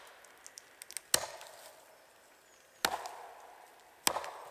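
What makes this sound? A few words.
axe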